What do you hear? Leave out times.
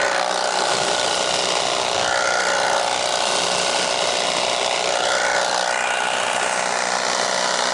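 Battery-powered tea-harvesting machine, a hedge-trimmer-style shear driven by an electric motor, running steadily as it cuts across the tea bushes, with a few brief rises in pitch.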